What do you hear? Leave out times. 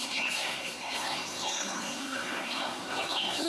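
Small birds chirping and singing in the surrounding trees, many short high chirps and quick rising and falling notes overlapping, against faint background noise.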